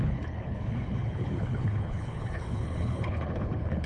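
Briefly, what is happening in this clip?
Underwater noise picked up by a camera in its housing: a loud, steady, muffled low rumble of moving water with a few faint clicks.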